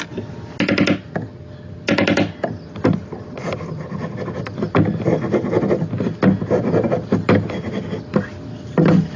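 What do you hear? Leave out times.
Hand-tool work on a pine block: a wooden marking gauge scraping and scratching along the wood as it scribes lines, with sharp knocks of wood on the wooden tabletop.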